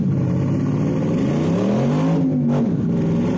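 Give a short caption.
A stripped Mercedes CLS550's V8 engine running at high revs as the car spins donuts, its rear tyres screeching and smoking on the asphalt.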